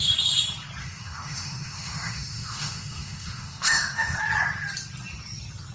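Two short, high-pitched animal calls: a squeal right at the start and a longer call about three and a half seconds in, over a steady low background rumble.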